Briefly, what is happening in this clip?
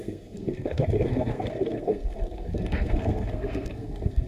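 A scuba diver breathing through a regulator, heard underwater: a continuous low bubbling rumble of exhaled air.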